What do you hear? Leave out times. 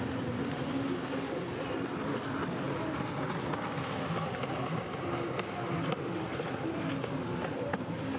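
Racing stand-up jet ski engines running hard, the pitch wavering up and down as the skis throttle through the course.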